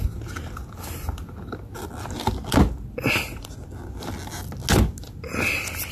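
Hands working at the wiring and rubber connector boots around a small ATV's starter solenoid: scraping and rustling, with two sharp knocks about two and a half and four and a half seconds in, the first the loudest.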